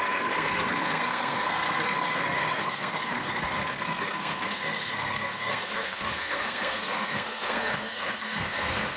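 Metal-turning lathes running in a small machine shop that makes sewing-machine motor shells: a continuous, even mechanical noise with steady high whining tones.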